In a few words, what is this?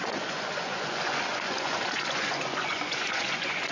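outdoor ambience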